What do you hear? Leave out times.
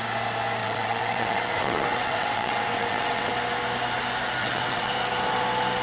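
JR East E231 series electric train running at a steady speed, heard from inside the carriage.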